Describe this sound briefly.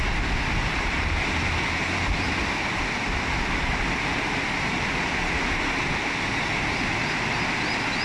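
Steady rushing of the Kuzuryū River flowing over gravel shallows.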